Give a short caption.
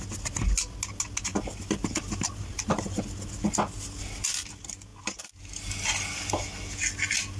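Handling noise: irregular light clicks and taps as a plastic locator housing, its antenna rods and its circuit board are picked up and moved about.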